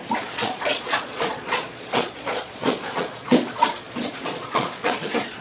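A pig eating wet feed from a trough: rapid, irregular wet smacking and slurping, several chomps a second.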